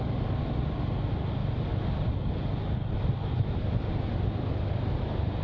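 Royal Enfield Hunter 350's single-cylinder engine and exhaust running steadily at road speed, with wind rushing over the fur-muffled microphone.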